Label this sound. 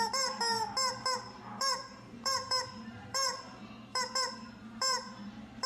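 rubber chicken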